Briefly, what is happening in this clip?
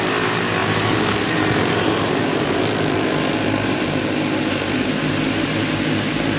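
Several racing go-karts' small flathead engines running together at speed, a steady buzzing drone whose pitch shifts as karts pass.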